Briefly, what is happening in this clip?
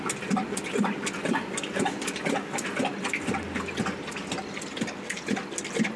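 Asiatic lioness lapping water from a stone water tank.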